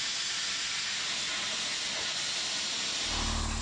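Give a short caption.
Angle grinder cutting into the steel spring perches and shock mounts on a 14-bolt rear axle, a steady hiss of grinding metal.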